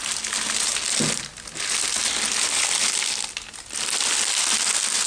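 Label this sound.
tissue paper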